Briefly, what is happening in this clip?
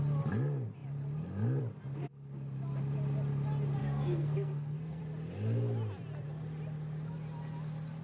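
Pagani supercars' V12 engines idling, blipped in a series of short revs that rise and fall in pitch as the cars creep past in a slow convoy.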